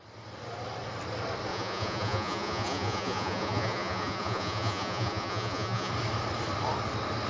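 Steady low rumble of an approaching CSX freight train's diesel locomotives, an AC44CW and an SD40-2, fading in over the first second.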